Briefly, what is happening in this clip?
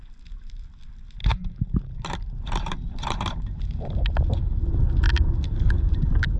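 Underwater speargun shot.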